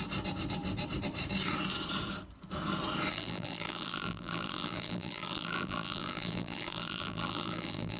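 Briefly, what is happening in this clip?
Knife blade of CTS-204P steel being ground on a coarse Shapton Pro 120-grit whetstone.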